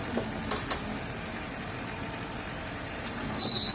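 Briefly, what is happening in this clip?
Mini excavator's diesel engine running steadily.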